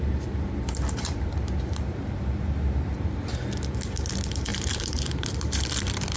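Foil wrapper of a Topps Chrome baseball card pack crinkling in the hands, busier from about three and a half seconds in, with a sharper rip near the end as the pack is torn open.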